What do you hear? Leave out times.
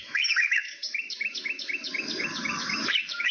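Songbirds chirping and singing, several overlapping, in fast trills and sharp repeated calls broken by short pauses.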